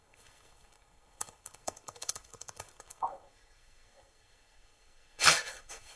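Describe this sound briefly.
Typing on a laptop keyboard.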